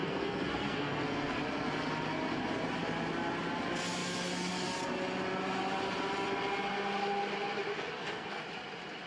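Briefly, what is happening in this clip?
Czech Railways class 754 diesel locomotive passing light engine. Its diesel engine drone grows louder as it draws level.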